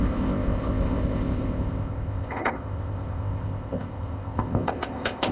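Semi truck's diesel engine idling steadily, with a few sharp clicks and clanks from handling the air lines and electrical cord being coupled to the trailer, several close together about four and a half seconds in.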